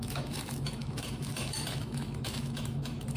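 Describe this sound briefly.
Irregular small clicks and taps from hands handling plastic containers and utensils at a tabletop, over a steady low hum.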